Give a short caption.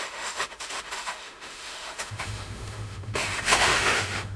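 A small shovel scraping soil on an earthen floor, with scattered scrapes and knocks as split-log floor planks are handled. Later a steady low hum comes in, and there are a few loud scraping swishes of a shovel moving dirt.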